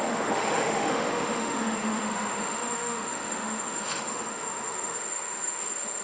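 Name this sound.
insect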